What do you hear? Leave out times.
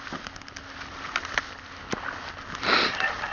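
Footsteps and bodies pushing through tall dry grass: stems rustling and crackling.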